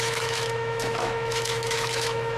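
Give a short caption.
Plastic zip-top freezer bag crinkling and rustling as frozen garlic knots are handled into it, a string of irregular soft rustles and light clicks over a steady hum.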